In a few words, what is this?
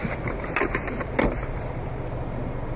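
click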